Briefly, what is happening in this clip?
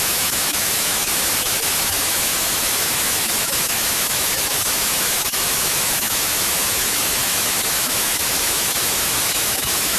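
Steady white noise: an even, unbroken hiss, brightest in the high treble, with no change in level.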